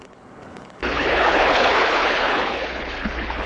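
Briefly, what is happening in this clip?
Sea waves washing in.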